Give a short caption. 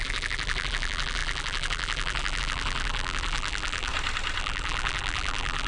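Carpenter bee (Xylocopa) wing buzz, recorded into the ultrasonic range and pitched down several octaves, so it becomes a steady, rapidly pulsing drone like an idling engine.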